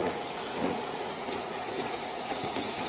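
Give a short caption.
G-scale electric Thomas the Tank Engine model locomotive running around a loop of large-scale track, pulling coaches and trucks. Its motor and gears whir steadily while the wheels clatter over the track, with a few louder clicks.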